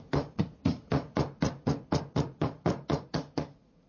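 A one-pound soap loaf mold filled with raw soap batter being rapped repeatedly on a stone countertop, about four sharp knocks a second, stopping just before the end. The tapping settles the batter and brings up trapped air bubbles.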